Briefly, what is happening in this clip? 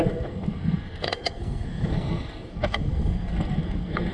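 Wind rumbling on the microphone and tyre noise from a bicycle riding along a paved path, with a few sharp knocks from the bike, about four in all.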